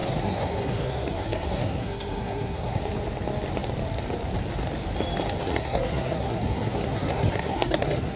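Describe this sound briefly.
Heavy rain pouring steadily onto a paved street, with cars and motorbikes passing on the wet road.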